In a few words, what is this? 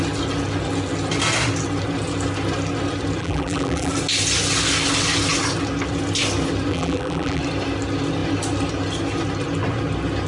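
hum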